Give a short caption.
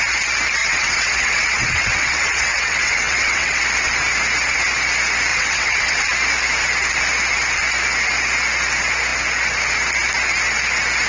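Steady rain falling on dense leafy trees, an even hiss that holds unchanged throughout.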